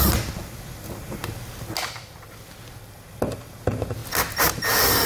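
Cordless drill-driver with a Phillips bit backing out small mounting screws: a short burst of the motor right at the start and a longer run near the end, with a few light clicks and taps in between.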